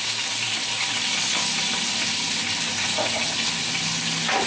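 Sliced onions and minced garlic frying in hot oil in a wok, a steady sizzle, with a short clatter near the end.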